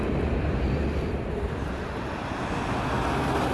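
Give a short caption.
Steady city street ambience: the continuous rumble of road traffic.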